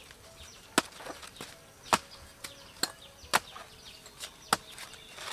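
Cleaver chopping into the base of a banana plant's stem: five sharp chops about a second apart, the first two the loudest.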